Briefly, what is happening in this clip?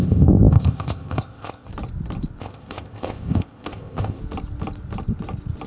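Shaker (jiggle) siphon hose being worked up and down in the neck of a plastic diesel jerry can.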